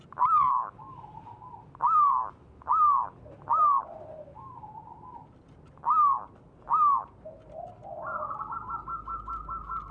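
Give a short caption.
Zebra dove cooing.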